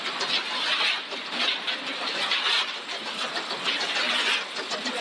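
Snack production machinery running: a rotating perforated stainless-steel drum tumbling fried horn-shaped wheat chips, a continuous rushing, rattling noise that swells and eases every second or so.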